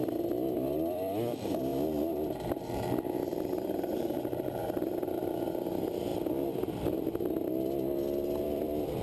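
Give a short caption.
Honda ATC250R three-wheeler's two-stroke single-cylinder engine heard from onboard while riding a dirt track. The engine revs up and drops back over and over as the rider accelerates, shifts and backs off for corners.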